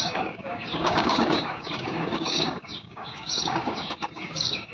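Pigeon wings flapping and rustling, loudest about a second in, with a few short high bird chirps here and there.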